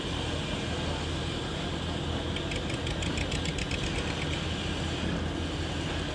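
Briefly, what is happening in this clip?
Boat engine running steadily with a low drone.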